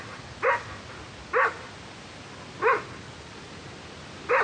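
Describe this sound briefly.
A dog barking repeatedly, about seventeen short barks at an uneven pace, some coming in quick pairs.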